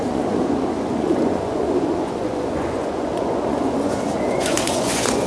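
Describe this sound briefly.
Footsteps on dry leaf litter and the rustle of a tarp and its pegs being handled while its corners are staked out, with a few sharp clicks.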